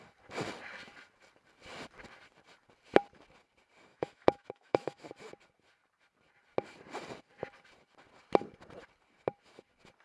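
Irregular sharp clicks and taps, about a dozen, some with a short ring after them, with brief rustling between.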